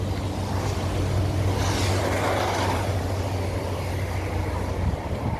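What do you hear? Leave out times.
A motor vehicle driving past.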